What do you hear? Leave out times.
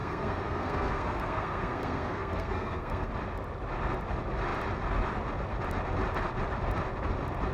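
Small motorcycle running steadily at road speed, mixed with wind rushing over a helmet-mounted action camera.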